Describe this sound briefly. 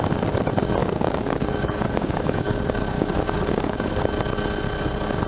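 Helicopter running steadily: a dense, even rotor and engine noise with a faint high whine held at a steady pitch.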